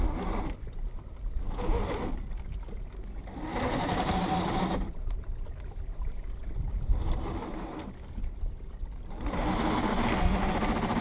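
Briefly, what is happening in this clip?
Scale RC trail trucks driving through shallow icy water: electric motors and drivetrains whining in uneven spurts as the tyres churn and splash, over low wind rumble on the microphone.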